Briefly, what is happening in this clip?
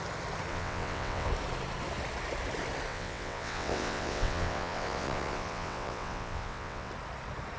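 Small waves washing onto a sandy beach: a steady surf noise.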